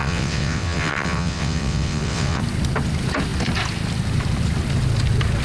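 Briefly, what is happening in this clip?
A cast net being hauled up by hand over a boat's bow, its rope pulled in hand over hand with scattered clicks and knocks, over a steady low rumble of wind on the microphone.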